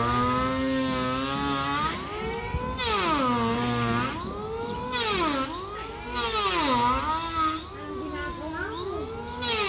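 Handheld power tool working into timber, its motor whine sagging in pitch as it bogs down under load and climbing back as it frees up, about five times.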